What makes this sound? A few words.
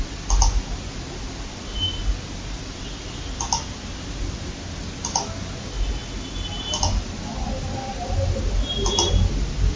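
computer mouse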